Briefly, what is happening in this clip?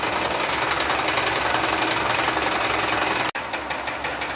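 Several small electric wool-spinning machines running together, a steady fast mechanical rattle and hum.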